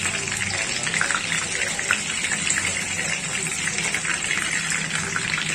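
Chicken drumsticks shallow-frying in hot oil in a non-stick pan: a steady sizzle dotted with many small crackling pops, the spluttering that the cook takes as a sign the chicken is nearly cooked.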